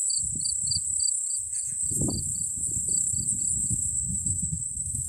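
A cricket chirping in a high-pitched pulse about four times a second, fading out about three and a half seconds in, over a steady high insect hiss. Louder, uneven low rumbling noise from the phone being carried on a walk sits underneath.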